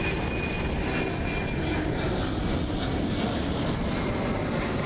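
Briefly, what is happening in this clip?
Twin-engine jet airliner climbing out just after takeoff and passing overhead: loud, steady jet engine rumble with a high whine that slowly drops in pitch.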